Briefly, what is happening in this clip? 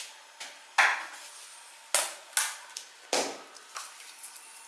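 Kitchen clatter as dishes, pans and utensils are picked up and set down on a counter: about a dozen separate, irregular knocks and clinks.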